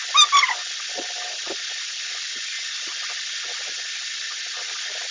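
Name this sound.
animal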